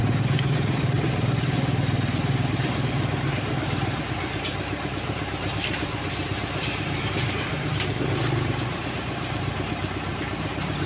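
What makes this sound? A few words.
motorcycle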